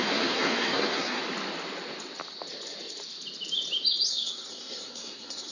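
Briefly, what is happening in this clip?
A shallow rocky creek runs steadily over stones.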